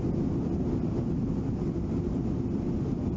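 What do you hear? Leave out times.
Waterfall and river rapids rushing: a steady, even, mostly low-pitched noise that does not change in level.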